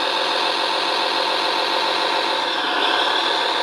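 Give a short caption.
Radio-controlled model crane and concrete mixer truck running: a steady whine of small motors and gears, its pitch dipping and recovering a few times.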